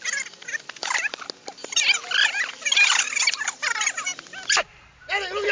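Young people's high voices shouting and whooping in short, wavering spurts, with a single sharp knock about four and a half seconds in.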